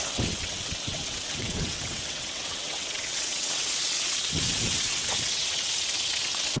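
Water from a garden hose spraying down on the building's roof and walls, a steady hiss and patter like rain, with a few soft thumps. It cuts off suddenly near the end.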